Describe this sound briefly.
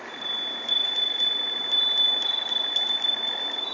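A wind chime ringing with a clear high tone in clusters of quick tinkles.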